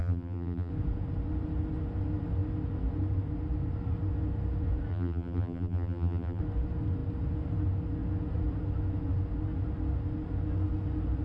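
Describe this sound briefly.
Airbus A220-300 cabin noise heard near the wing: its Pratt & Whitney PW1500G geared turbofans keep up a steady hum, with two steady low tones over a deep rumble.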